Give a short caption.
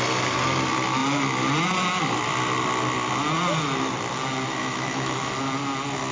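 Several radio-controlled racing boats running at high revs together, a steady drone of overlapping engine whines.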